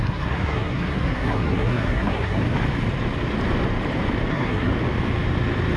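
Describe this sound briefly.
KTM 390's single-cylinder engine running as the motorcycle rides along, a steady loud rumble throughout.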